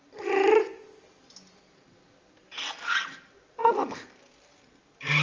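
A female improvising vocalist's wordless voice in four short animal-like cries with gaps between them, one sliding down in pitch, and a lower, louder cry starting near the end.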